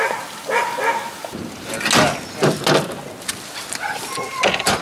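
Hunting laika dogs whining, then barking in several sharp, short barks.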